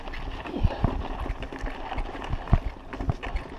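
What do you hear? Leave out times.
Raleigh Ascent mountain bike rolling over a rough, stony dirt track: tyres crunching on gravel, with irregular knocks and rattles from the bike jolting over the bumps, over a steady low rumble.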